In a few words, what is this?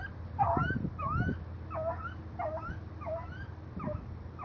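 dog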